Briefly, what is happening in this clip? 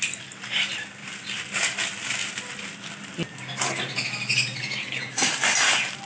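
A steel spoon scraping and clinking against a steel pot now and then.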